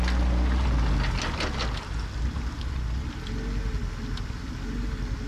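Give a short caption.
A Lada Niva's engine pulling away with an empty boat trailer across gravel, the trailer clattering.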